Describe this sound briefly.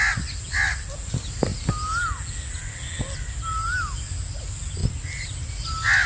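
Grey francolins calling softly: short notes, often in pairs, scattered through, with a couple of brief rising notes. A faint steady high whine runs underneath.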